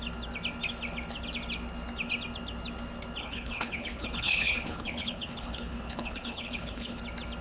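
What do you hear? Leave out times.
Two-week-old chicks peeping.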